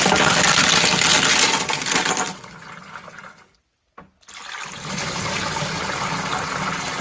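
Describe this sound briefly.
Spent grit slurry and tumbled rocks poured out of rock tumbler barrels into a stainless steel colander over a bucket.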